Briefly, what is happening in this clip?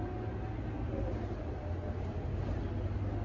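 Scania K230UB single-deck bus's diesel engine heard from inside the cabin as the bus pulls away and accelerates. The engine gets louder, and its note rises, drops back and rises again as the automatic gearbox shifts up.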